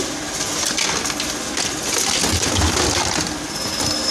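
Plastic toys clattering and rustling as hands rummage through a cardboard carton of used toys, in a string of uneven knocks and rustles. A thin, steady high tone sounds briefly near the end.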